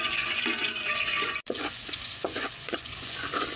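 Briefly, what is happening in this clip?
Hot cooking oil sizzling in a wok, with a metal spatula scraping and tapping against the pan. In the last part, chopped garlic is frying in the oil as it is stirred, with many short taps of the spatula.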